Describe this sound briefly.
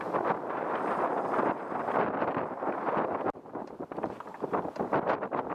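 Wind buffeting the microphone on open water.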